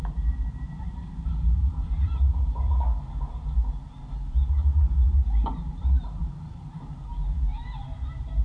Utena, Lithuania, footbridge
4 contact microphones on various parts of a footbridge
June 2018